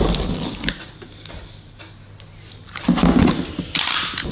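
Utility knife (Stanley knife) blade scraping and slicing along packing tape on a cardboard box, with rustling and knocks of the cardboard. There are a few clicks at the start, a quiet spell, then short, loud, noisy cutting strokes near the end.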